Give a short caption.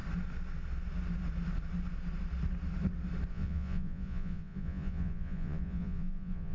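Glider rolling out on a grass airfield, heard from a wing-mounted camera: a steady low rumble with wind noise on the microphone.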